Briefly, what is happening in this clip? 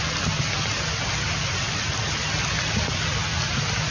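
Light rain falling steadily on foliage, with single drops ticking sharply at irregular moments.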